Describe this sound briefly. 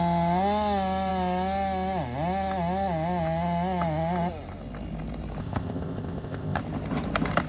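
Chainsaw cutting through the base of a huge cottonwood, its pitch dipping and recovering again and again as it bogs in the cut, over the low steady hum of a heavy machine's engine.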